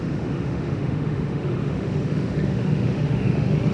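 A vehicle engine running steadily with a low hum, growing a little louder near the end.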